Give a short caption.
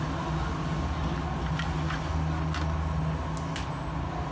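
Hands handling the plastic case of a Rotring Isograph pen set: scattered clicks and taps of plastic.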